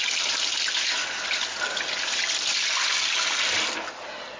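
Kitchen tap running with hands being washed under the stream, stopping about four seconds in.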